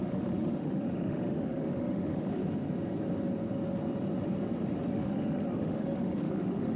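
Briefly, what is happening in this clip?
Jet engine noise inside the passenger cabin of a Volaris Airbus A320-family airliner: a steady, loud rumble with a constant hum running through it.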